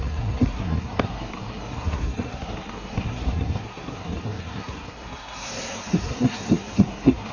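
Truck engine idling with a steady low rumble. About six seconds in, five quick thumps come in a row.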